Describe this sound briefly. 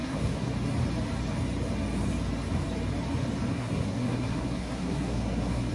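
Steady low rumble and hum of background room noise, even throughout, with no clanks or knocks standing out.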